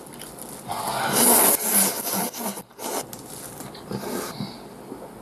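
Ramen noodles being slurped: one long, loud slurp about a second in, then shorter slurps and chewing.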